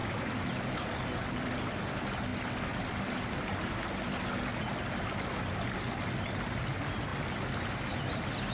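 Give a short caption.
River water running steadily, with a low steady hum underneath.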